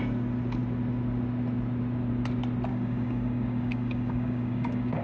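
Metal scoop clinking against the mixer bowl and cake pans as batter is scooped out: a sharp clink with a brief ring at the start, then scattered faint taps, one a little louder near the end, over a steady low hum.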